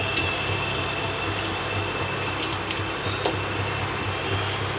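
Raw mutton pieces being dropped by hand into a wide pan of boiling water, with soft wet plops over a steady low hum and hiss. A sharp click near the end.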